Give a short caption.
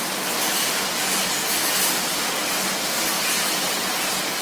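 Schwinn AirDyne air bike's fan wheel spinning fast under hard pedalling, making a steady loud whooshing rush of air.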